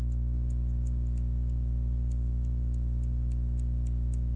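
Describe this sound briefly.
Steady electrical mains hum on the recording, with faint, evenly spaced ticks throughout.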